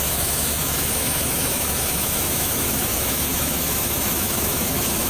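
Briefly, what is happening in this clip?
High-pressure washer jet spraying water onto and through a K&N performance air filter held in the hand: a loud, steady rushing hiss of spray that starts abruptly and holds throughout.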